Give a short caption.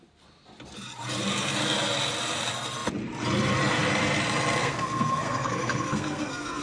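A bench-mounted horizontal drilling machine running and drilling into the metal frame rail of a pleated window screen, in long stretches with brief breaks.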